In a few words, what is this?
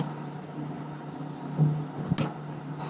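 piston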